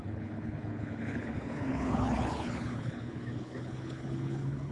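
Street traffic at an intersection: engines running steadily, with a vehicle passing close that swells loudest about two seconds in, then fades.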